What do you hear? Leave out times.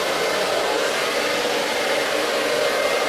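Handheld hair dryer with a diffuser attachment running steadily on medium speed, blowing on curly hair: an even, unbroken rush of air.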